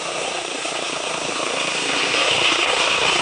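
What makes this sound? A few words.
dirt bike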